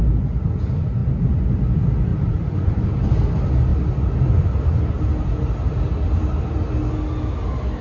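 Yokohama Municipal Subway Green Line 10000-series linear-motor metro train pulling into a station platform, making a steady low rumble. A faint steady hum joins it from about three seconds in.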